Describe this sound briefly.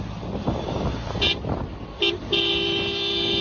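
A 4x4 driving over desert sand, its engine and tyres giving a steady rumble.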